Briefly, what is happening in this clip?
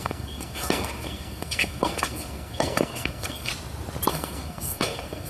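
Tennis ball hit with a racket and bouncing on a hard court.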